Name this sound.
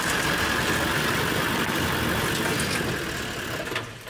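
ute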